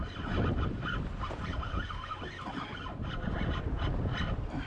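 Wind blowing across the microphone on a boat deck: a steady low rumble, with a few short knocks and clatters.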